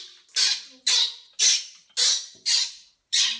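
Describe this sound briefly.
Water splashing in a bathroom washbasin in repeated short bursts as a baby monkey is washed by hand, with the baby monkey's high cries among them.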